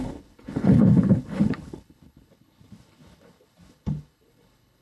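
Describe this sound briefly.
Dried cassava roots dropped and tipped into a heap on hard earth.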